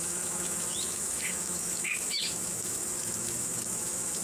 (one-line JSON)
{"title": "Sea shore bubbles, Jaaguranna", "date": "2010-07-18 21:32:00", "description": "bubbles coming from under the water", "latitude": "58.29", "longitude": "24.04", "timezone": "Europe/Tallinn"}